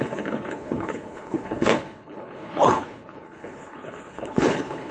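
Fireworks going off: a spell of crackling pops, then three sharp bangs, the loudest about three seconds in.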